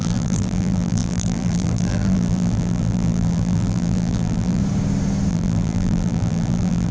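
Steady low background hum, with a few faint clicks.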